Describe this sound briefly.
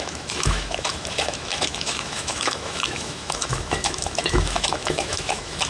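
A dog eating dry kibble with soft pieces of sweet potato, red pepper and beef off a ceramic plate, close to the microphone: a steady run of irregular crunches, chewing and sharp clicks.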